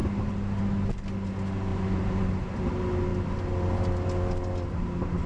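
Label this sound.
car engine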